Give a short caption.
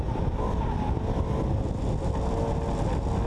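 Subaru BRZ's 2.0-litre flat-four engine revving up and down as it is driven hard around an autocross course.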